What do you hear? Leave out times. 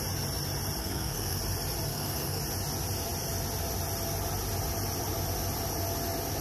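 The Super Guppy's four Allison T56 turboprop engines run at low taxi power.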